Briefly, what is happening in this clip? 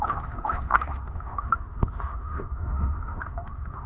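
Lake water sloshing and splashing against a half-submerged camera, with many small splashes and drips over a low rumble.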